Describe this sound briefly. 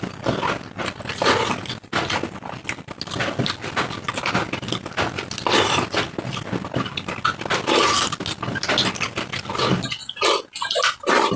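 Two people eating water-soaked rice (panta bhat) by hand: close, wet chewing and mouth noises in an uneven run, with fingers squishing rice in water on steel plates.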